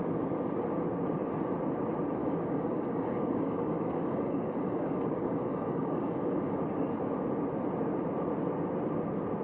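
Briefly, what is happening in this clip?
Steady cabin noise of an Airbus A320neo in flight: the even rush of engines and airflow heard inside the cabin, with a faint steady hum and no change in level.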